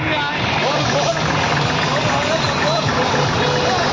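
Tractor engine running steadily under a crowd of many people talking and shouting.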